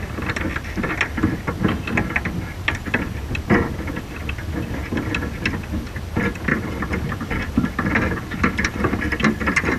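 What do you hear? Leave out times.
Crabs moving on a wire crab trap and its bait cage underwater, heard through a GoPro's waterproof housing: irregular clicks, taps and scrapes.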